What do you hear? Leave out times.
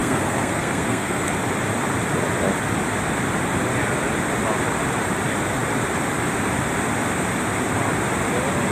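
Steady rushing of flowing river water, an even, unbroken noise.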